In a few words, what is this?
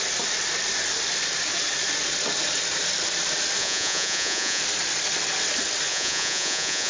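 running tap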